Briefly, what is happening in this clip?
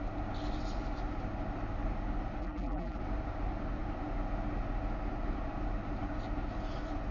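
Steady hum and rumble inside a passenger train carriage, a former Spirit of Capricorn car.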